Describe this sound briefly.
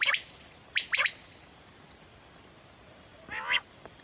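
Common quail calling.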